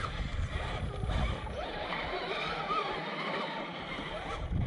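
Electric motor and gear whine of a 1/10-scale RC crawler truck, wavering up and down in pitch as the throttle is worked.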